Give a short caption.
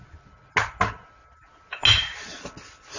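Wooden rolling pin knocking against a marble slab while dough is rolled out into a round: a few short, sharp knocks spaced irregularly.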